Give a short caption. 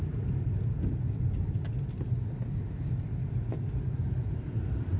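Road noise inside a moving car's cabin: a steady low rumble of engine and tyres.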